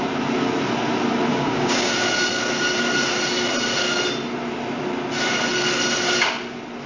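Biro meat band saw running with a steady hum, its blade cutting through bone-in meat twice: a harsh, high whine for about two and a half seconds, then again for about a second.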